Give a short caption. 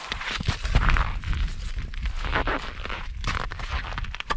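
Crunching and knocking of broken ice and slush as a collapsible mesh fish trap is hooked up through a hole in the ice with a pole and hauled out onto the ice.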